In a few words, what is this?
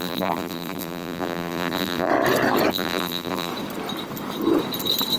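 dog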